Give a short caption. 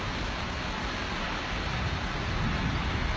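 Rushing floodwater in a flash flood.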